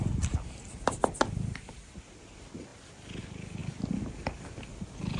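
Domestic cat purring faintly while being stroked, the purr swelling and fading with each breath about once a second. A few light clicks come between a half and one and a half seconds in.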